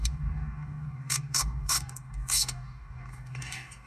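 Handling noise from a small plastic USB dongle and its cable being turned in the hands close to the microphone: several sharp clicks and light scraping, over a steady low hum.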